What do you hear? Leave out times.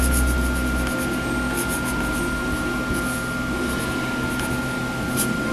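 A pen writing on bare wood, in short scratching strokes as letters are formed, over a steady faint hum.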